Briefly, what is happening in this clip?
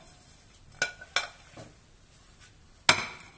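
Kitchenware clinking and knocking as cooked rice is dished out onto ceramic plates: about fifteen separate knocks and clinks.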